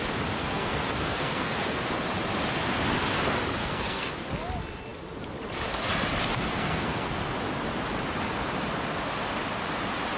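Sea surf breaking and washing on a sandy beach, with wind on the microphone; the wash eases briefly about halfway through, then builds again.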